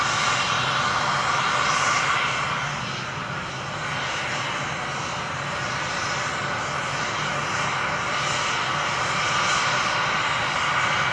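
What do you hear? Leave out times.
Boeing C-17 Globemaster III's four Pratt & Whitney F117 turbofan engines running steadily on the ground: a continuous jet whine over a rushing hiss that swells and eases a little.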